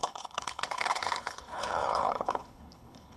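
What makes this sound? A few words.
man lift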